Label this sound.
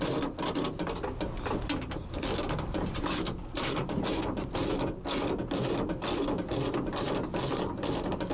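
ratchet wrench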